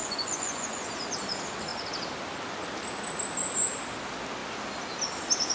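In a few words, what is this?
birds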